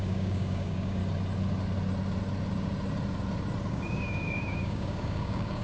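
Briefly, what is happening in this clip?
Diesel engine of a JCB tracked excavator running with a steady low hum.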